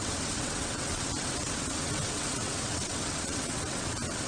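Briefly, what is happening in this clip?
Steady radio static: the hiss of a software-defined receiver tuned to the Soyuz spacecraft's voice downlink near 121.75 MHz while nobody is transmitting speech, with faint steady low tones under the hiss and a couple of tiny clicks.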